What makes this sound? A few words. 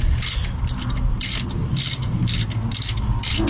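ratchet wrench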